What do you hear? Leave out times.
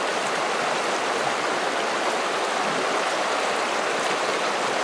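Shallow, fast upland river running over and around rocks in pocket water: a steady rush of broken water with no breaks or single events.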